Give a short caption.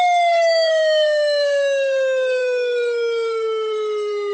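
Police motorcycle siren giving a single wail.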